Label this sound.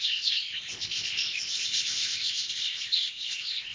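budgerigar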